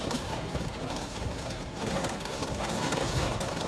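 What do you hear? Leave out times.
Strong wind from a nearby tornado buffeting the microphone, with rain pelting the vehicle.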